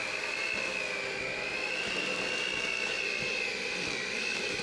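Electric hand mixer running steadily, its beaters churning stiff sugar cookie dough in a stainless steel bowl; a high motor whine that wavers slightly in pitch.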